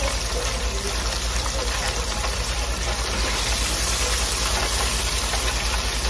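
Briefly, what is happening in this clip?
Flour-coated croaker fish deep-frying in the oil of an electric deep fryer.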